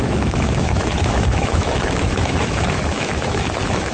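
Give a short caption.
Heavy rain falling steadily, with many separate drop hits ticking through a dense wash and a low rumble beneath.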